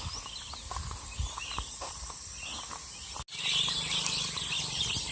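Small birds chirping in the background over a low rumble on the microphone. After an abrupt cut about two-thirds through, the chirping becomes busier and a low steady hum comes in.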